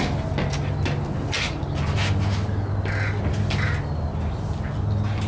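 Footsteps tapping on a concrete patio, about two a second, for the first second and a half. A little after the middle come two short, harsh, bird-like calls about half a second apart. A steady low hum runs underneath.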